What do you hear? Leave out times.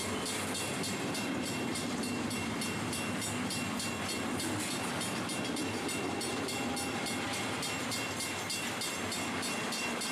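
Double-stack intermodal container train rolling past at trackside: the steady, loud rolling noise of its steel wheels on the rails as the well cars go by.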